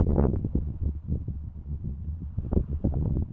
Sound effects > Natural elements and explosions
Rapid Wind at Sedona Vortex Airport
Rapid wind sound, recorded at the area known as the Vortex via Airport road in Sedona, Arizona. The area is known as a natural geomagnetic energy site.
energy, breeze, gust, air